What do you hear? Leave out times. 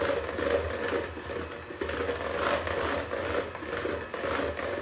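Electric hand mixer running steadily, its beaters whirring through cake batter (cake mix, eggs, water and oil) in a bowl.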